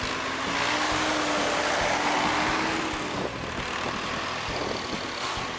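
Vintage diesel tractors driving past in a line. The nearest, a red Massey Ferguson, is loudest as it passes. Its engine note rises slightly and holds, then drops away about halfway through as the next tractor comes by.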